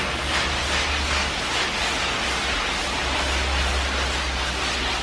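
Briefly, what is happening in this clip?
Handheld electric power tool, most likely an angle grinder, grinding at a plastered wall: a steady gritty noise over a low motor hum.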